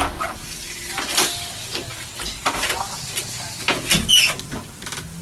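A bedroom door latch clicking as the door opens, then a person moving about the room: scattered light knocks and handling noises, with a brief squeak about four seconds in.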